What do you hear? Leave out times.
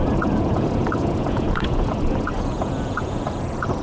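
Steady road and engine noise inside a moving car's cabin.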